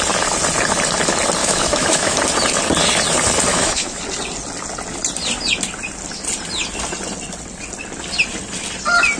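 Fish curry simmering in a kadai over a wood fire, a steady bubbling hiss that cuts off abruptly about three and a half seconds in. After that it is quieter, with a few short bird chirps, and a chicken calls near the end.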